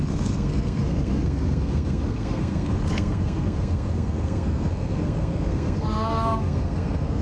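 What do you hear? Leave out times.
Steady road and engine noise inside a moving car's cabin, a dense low rumble.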